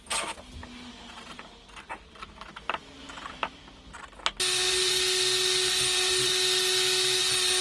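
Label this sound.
power tool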